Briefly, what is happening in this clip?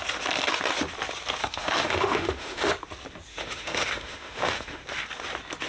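Rustling and crinkling of a fabric makeup travel bag being handled and pushed into the back of a drawer of makeup, with many small clicks and knocks scattered throughout.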